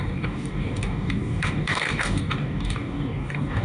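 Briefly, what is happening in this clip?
Hands handling a plastic device casing and its battery pack: scattered small clicks and taps of plastic, over a steady low hum.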